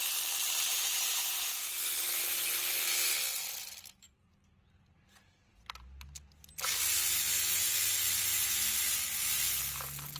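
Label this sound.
power tool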